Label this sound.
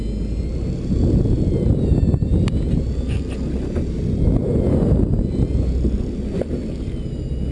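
boat engine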